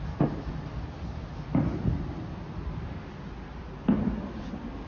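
Distant fireworks shells bursting: three sharp thumps, each with a short echoing tail, the last about four seconds in the loudest, over a steady low rumble.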